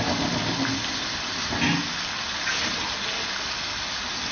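Chicken pieces frying in hot cooking oil in a karahi, a steady sizzle with one louder pop about two seconds in.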